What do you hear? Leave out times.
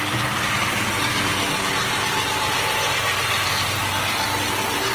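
Hobbytown of Boston HO-scale four-axle model locomotive power chassis running steadily on track: its electric motor and gear drive give a steady hum with a hiss over it. The chassis is running smoothly, with no more short circuits.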